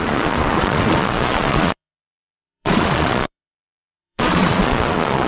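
Whitewater rapids rushing close around a kayak: a loud, steady noise of churning water. It cuts out to dead silence twice for under a second each, about one and a half and three seconds in.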